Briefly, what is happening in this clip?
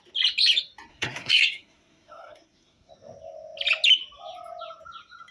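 Budgerigars chirping and warbling in short scattered calls and small rising whistles.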